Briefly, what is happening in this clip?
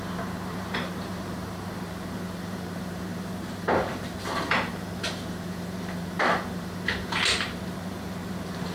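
Kitchen cupboard doors and items knocking off-camera.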